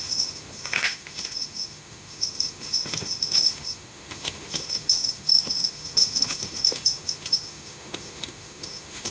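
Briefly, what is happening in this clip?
Chihuahua puppy jumping and tugging at a rope toy: a small bell on her collar jingles in irregular bursts, with light clicks of claws on a tile floor.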